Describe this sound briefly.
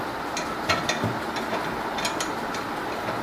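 Scattered metallic clicks and taps as the stainless steel arm and clamp of a Leyla retractor are handled and adjusted.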